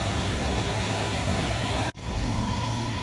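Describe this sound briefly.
Steady drone of glove-washing plant machinery running, with a low hum and a faint steady high tone.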